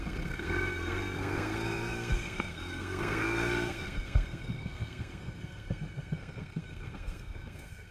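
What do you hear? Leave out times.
Dirt bike being handled after a fall.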